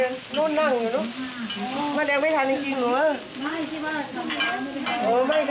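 Metal spatulas scraping and stirring on a wide flat frying pan, giving a wavering squeal that bends up and down with each stroke, over the sizzle of egg batter and bean sprouts frying.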